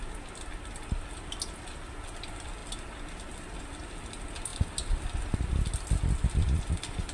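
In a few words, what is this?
frying oil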